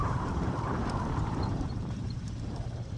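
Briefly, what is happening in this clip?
Small motorcycle engine running steadily while riding, with wind noise on the microphone.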